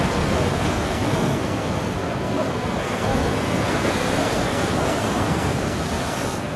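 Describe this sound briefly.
Sea surf washing over shoreline rocks: a steady rushing of water that rises and falls only slightly.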